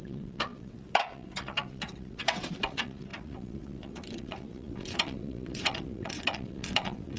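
Irregular metallic clicks and clinks, about two or three a second, of a wrench tightening the nut under a camper's tongue-jack mounting plate, over a steady low background noise.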